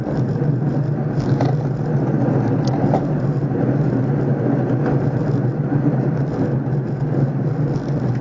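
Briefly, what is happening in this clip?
Steady rushing ride noise from a camera on a road bike moving in a pack of cyclists: wind on the microphone and tyres on asphalt, with a low steady hum underneath and a few sharp clicks.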